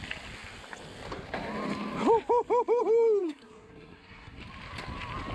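Mountain bike rolling over a dirt trail, with tyre rumble and wind buffeting the camera microphone. About two and a half seconds in comes a short wavering pitched call of five quick pulses, the last drawn out and falling, louder than the riding noise.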